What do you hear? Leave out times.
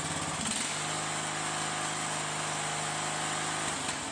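Briggs & Stratton single-cylinder engine on a Craftsman riding mower running. Its sound shifts a few times as the throttle lever is worked, and the repaired throttle control now answers the lever.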